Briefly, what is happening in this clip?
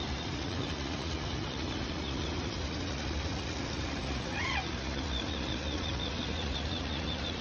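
Steady rushing of a rocky river and its small waterfall.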